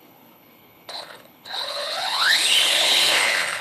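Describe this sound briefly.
Brushless motor and drivetrain of a YiKong RC off-road truck, run on 6S, whining up in pitch as the throttle is opened with its wheels lifted off the table.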